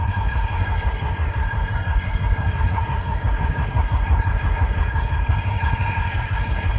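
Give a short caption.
Diesel locomotive engine running steadily, a deep continuous rumble with a few steady whining tones over it.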